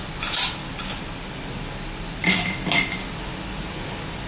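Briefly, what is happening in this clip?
Metal spoon and crushed ice clinking against glass as ice is spooned from a glass bowl into a tall glass.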